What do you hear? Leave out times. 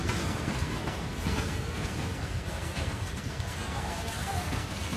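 Freight cars (covered hoppers and boxcars) of a slow-moving train rolling past: a steady low rumble of steel wheels on rail, broken by irregular clicks and clanks as wheels cross rail joints.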